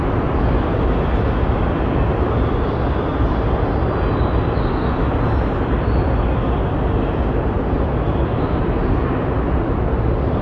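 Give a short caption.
Steady railway station platform ambience: a continuous low rumble of background noise that neither rises nor falls.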